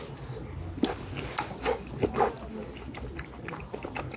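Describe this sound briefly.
A person chewing a mouthful of baked puff-pastry apple turnover.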